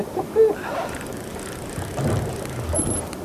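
Deck ambience of a fishing boat at sea: a low, steady noise of wind and water, with a few brief knocks and faint voices.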